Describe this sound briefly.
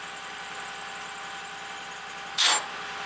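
Sharp knocks from the tow operator handling gear around a car on a rollback tow truck deck.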